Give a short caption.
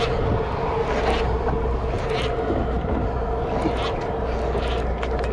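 Sportfishing boat's engine running with a steady drone under wind and water noise.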